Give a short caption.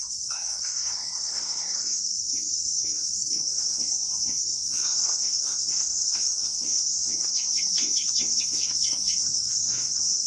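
Loud, steady high-pitched insect chorus, with faint scattered clicks and ticks beneath it.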